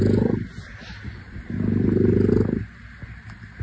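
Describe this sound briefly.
A Dragon Li (Li Hua) tabby cat purring close to the microphone while being stroked.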